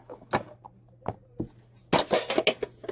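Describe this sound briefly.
A 2022 Panini Immaculate baseball hobby box being handled and opened by hand.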